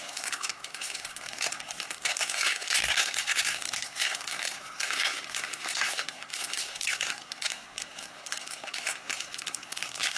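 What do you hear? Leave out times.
Foil wrapper of a Topps Match Attax trading-card pack crinkling and tearing as gloved hands work it open.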